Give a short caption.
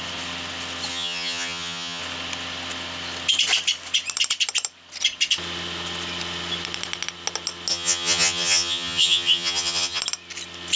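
Steel trowel scraping and tapping wet mortar on clay bricks as bricks are bedded and the joints are struck, in irregular scrapes and clicks.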